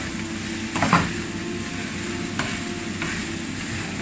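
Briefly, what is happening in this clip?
Spatula scraping and knocking against a frying pan while stirring rice with shrimp.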